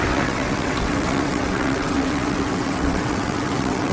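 Jetted bathtub's jet pump running with a steady hum, the jets churning the tub water.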